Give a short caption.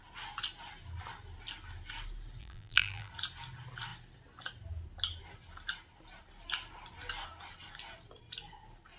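A person chewing chicken with her mouth close to the microphone: irregular wet clicks and smacks.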